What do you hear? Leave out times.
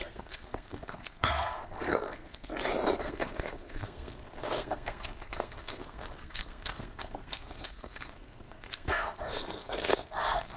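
Close-miked eating of a cooked lamb's head by hand: repeated biting and tearing of meat off the bone, with wet chewing and short crunches.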